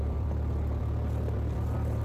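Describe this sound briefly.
Side-by-side UTV engine running as it drives a rough dirt trail, heard on board as a loud, steady low drone.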